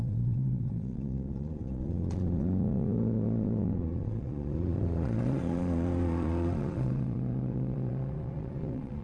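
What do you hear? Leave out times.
Dodge Charger SRT's V8 heard from inside the cabin.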